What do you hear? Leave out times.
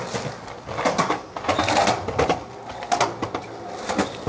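Skateboards rolling on concrete, with repeated sharp clacks as tails pop and boards land.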